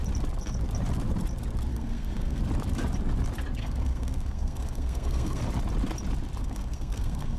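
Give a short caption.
Suzuki Jimny Sierra driving along a rough dirt road: its engine running steadily under a low rumble from the tyres and suspension, with scattered knocks as it goes over the bumpy surface.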